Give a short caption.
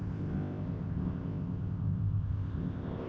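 Toyota Hilux Vigo pickup's engine heard from inside the cabin, running steadily at low speed.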